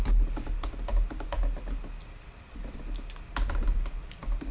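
Typing on a computer keyboard: a quick run of key clicks that thins out briefly around the middle, then picks up again.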